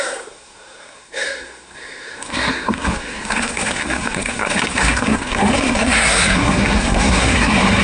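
A few short puffs of the rider's breathing. Then, from about two and a half seconds in, a rising rumble and rattle of a Specialized Rockhopper Comp mountain bike's tyres rolling over loose gravel and rock, with the bike clattering as it picks up speed downhill.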